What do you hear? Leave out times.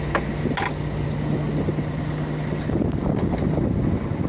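Fishing boat's engine running steadily under wind and sea-splash noise.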